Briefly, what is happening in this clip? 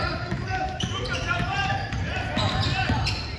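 Basketball bouncing on a hardwood gym floor during play, with players' and spectators' voices echoing through the large hall.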